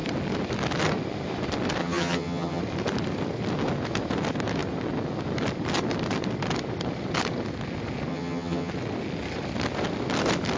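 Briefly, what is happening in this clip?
Heavy wind noise buffeting the microphone of a motorcycle moving at highway speed, a steady low rumble mixed with engine and road noise, with brief crackles of wind hitting the mic throughout.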